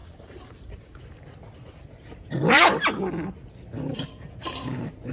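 Belgian Malinois puppies barking over a raw beef rib: one loud bark with a sliding pitch about halfway through, then two shorter barks about a second later.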